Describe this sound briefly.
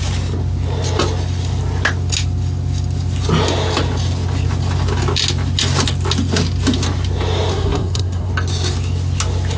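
Irregular sharp metallic clicks and short scrapes of a thin metal rod prying in the hole-saw kerf of a fibreglass-and-foam bulkhead, working at the cut plug to break it free. A steady low hum runs underneath.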